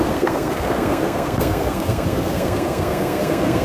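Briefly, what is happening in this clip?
Sea surf washing over a rocky shore, with wind buffeting the microphone, a steady rushing noise. Two faint knocks early on.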